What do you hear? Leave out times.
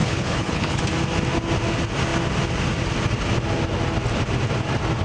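Mazda Miata race car's inline four-cylinder engine at racing speed, heard from inside the stripped cockpit.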